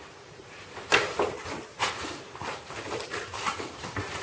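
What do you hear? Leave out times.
A Siberian husky puppy and a ferret scuffling at play.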